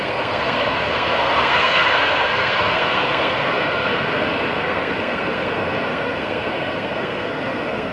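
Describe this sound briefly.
Boeing 747 jet engines as the airliner comes in to land. The roar builds and is loud as the plane goes by, with a high whine that falls in pitch.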